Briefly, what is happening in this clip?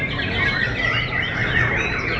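White-rumped shamas singing without pause.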